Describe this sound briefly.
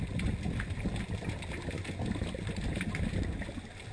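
Scuba regulator breathing heard underwater.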